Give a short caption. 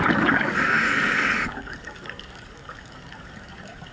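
Underwater breathing through a scuba regulator.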